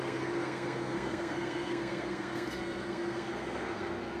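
Helicopter flying overhead, a steady drone of engine and rotor that fades slowly as it moves away.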